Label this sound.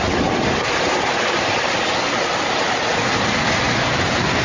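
rain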